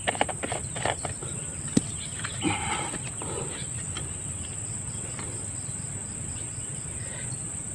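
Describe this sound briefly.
Insects chirring steadily at a high pitch in grass, with scattered small clicks and rustles of hands working a wire snare.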